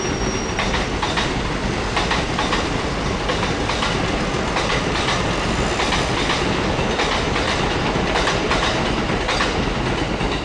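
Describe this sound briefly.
Train running past on nearby tracks: a steady rumble with a faint whine sliding in pitch.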